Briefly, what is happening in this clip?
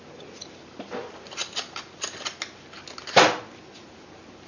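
Light clicks and taps of knitting machine needles and latches as the loops of a cast-on rag are hooked onto them one by one.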